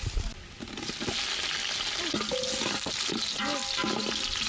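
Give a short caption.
Sliced onions frying in oil in a metal pot, sizzling, while a metal spoon stirs and scrapes against the pot with many sharp clanks.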